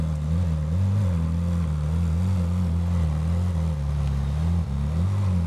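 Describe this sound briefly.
Ferrari 458 Italia Spider's 4.5-litre V8 running at low revs as the car drives slowly.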